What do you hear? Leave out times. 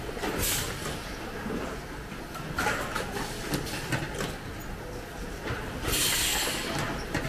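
Assembly-line workshop noise: a steady background of machinery with irregular knocks and clatter of lamp parts and trays being handled, broken by several short bursts of hiss.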